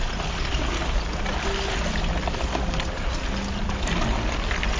공지천 얼음 끝에서 floating ice edge ２１年１２月３１日
공지천 얼음 끝에서_floating ice edge_２１年１２月３１日